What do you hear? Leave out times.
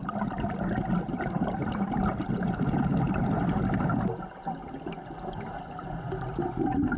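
Scuba diver breathing through a regulator underwater: long stretches of loud bubbling as exhaled air escapes, broken several times by short, quieter pauses with a faint hiss as the diver breathes in.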